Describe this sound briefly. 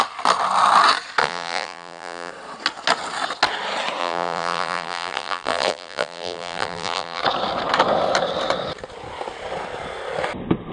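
Skateboards rolling over hard ground, with repeated sharp clacks of tails popping and boards landing or hitting the ground.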